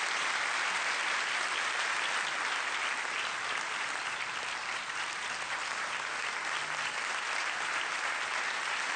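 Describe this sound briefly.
A large audience applauding steadily, sustained throughout with no letup.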